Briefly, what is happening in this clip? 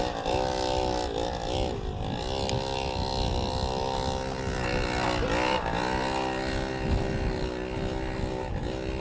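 Small motor scooter engine running close by, its pitch rising and falling again and again as it is revved and eased off.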